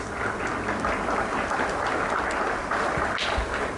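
Light, scattered applause in a hall following a player's introduction, with a sharper click about three and a half seconds in.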